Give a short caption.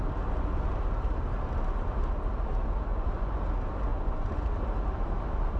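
Steady car road noise heard from inside the cabin while driving at highway speed: a deep, even rumble of tyres and engine.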